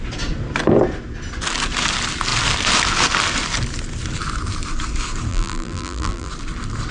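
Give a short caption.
Hands handling paper and plastic.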